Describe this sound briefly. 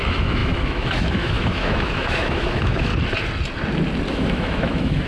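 Wind buffeting an action camera's microphone while riding a mountain bike, with frequent clicks and rattles from the bike and a few sharper knocks.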